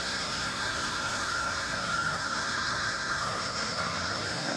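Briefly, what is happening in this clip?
Bob-Cat ZT219 zero-turn mower's engine running steadily while the mower is driven about on gravel, with a higher whine above the engine note that wavers up and down in pitch.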